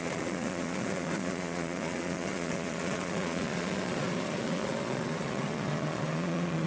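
Speedboat engine running steadily at cruising speed, under a constant rush of wind and water.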